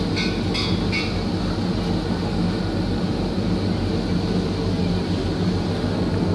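Steady hum and bubbling from the aeration of a fish holding tank, with a few brief sharp sounds in the first second or so.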